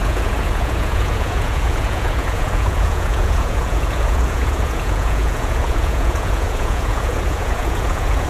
refrath, im letsch, holzbrücke, kleiner bach
abfahrt eines pkw, das plätschern des abfliessenden baches unter der brücke, morgendliche vögel udn mückenschwärme im sonnenlicht
soundmap nrw - social ambiences - sound in public spaces - in & outdoor nearfield recordings11:24